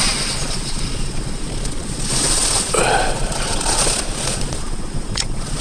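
A baitcasting rod being cast, with a sharp swish at the start. A single sharp click comes about five seconds in.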